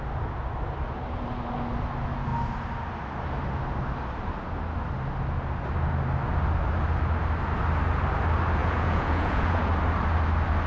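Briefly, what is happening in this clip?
Road traffic noise mixed with low wind rumble, heard from a moving bicycle.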